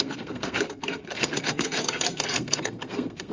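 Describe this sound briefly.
Tom drum's tension rods being spun finger-tight by hand around the rim: a rapid, dense metallic clicking and rattling of the rods and hoop.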